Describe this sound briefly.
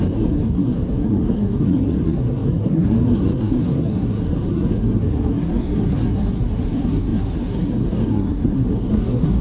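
Steady low rumble of a car driving on a wet road, heard from inside the cabin: engine and tyre noise with a faint hiss above it.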